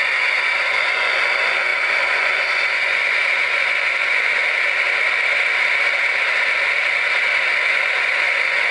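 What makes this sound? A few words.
radio static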